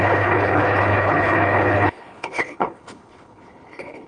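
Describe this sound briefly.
A metal lathe spinning a hole saw as it cuts a notch into thin-wall steel tube: a steady machine whir with a fast grinding chatter from the teeth in the metal.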